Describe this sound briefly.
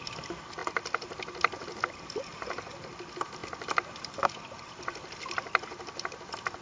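Underwater sound picked up by a submerged camera: scattered sharp clicks and crackles over a low wash of water noise.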